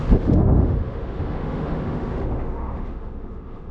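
A commercial glass door pushed open by its push bar, with a loud clack about half a second in, followed by a steady rumble of wind buffeting the microphone.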